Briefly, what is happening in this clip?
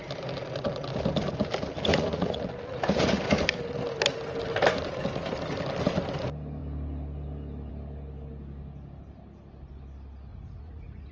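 Wind rushing over the microphone of a camera on a moving bicycle.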